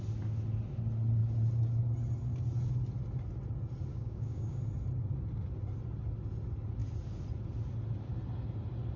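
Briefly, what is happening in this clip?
Car moving slowly in a traffic queue, heard from inside.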